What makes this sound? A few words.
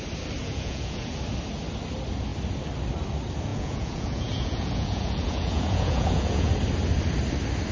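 street ambience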